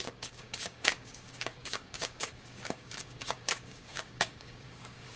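A deck of tarot cards being shuffled by hand, the cards slapping and clicking together in an irregular rapid run of sharp snaps.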